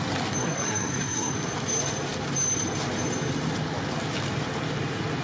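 Steady low outdoor background rumble like distant road traffic, with a thin high whistling tone coming and going for about three seconds in the first half.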